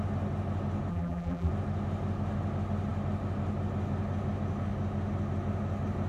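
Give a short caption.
Alstom ALS-class diesel-electric locomotive running steadily at the platform.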